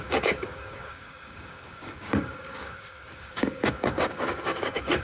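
Kitchen knife cutting lengthwise through a peeled eggplant, the blade tapping against a plastic tray with each stroke: a quick run of sharp taps at the start, a single tap in the middle, and another run of taps in the last two seconds.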